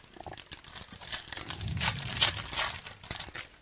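The shiny plastic wrapper of a 2018 Panini Prizm football card pack crinkling and tearing as it is ripped open by hand. It is loudest around the middle and dies away near the end.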